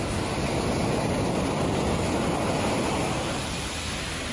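Sea waves washing ashore: a steady rush of surf that swells about a second in and slowly eases off from about three seconds.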